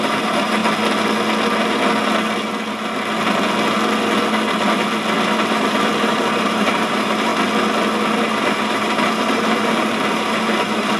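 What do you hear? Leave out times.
Quorn tool and cutter grinder running steadily, its cup wheel grinding the flute of a high-speed steel end mill being resharpened.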